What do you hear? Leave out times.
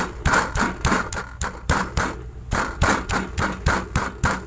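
Stone pestle pounding garlic and chilies in a heavy stone mortar.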